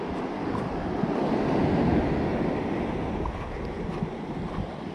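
Sea waves breaking and washing up a pebble shore, swelling to a peak about two seconds in and then easing off.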